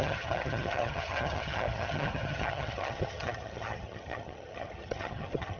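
Horse cantering through shallow water, its hooves splashing in a steady rhythm that grows fainter over the last couple of seconds as it moves away.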